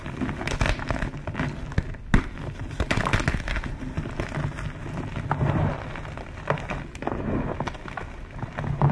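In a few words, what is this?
gym chalk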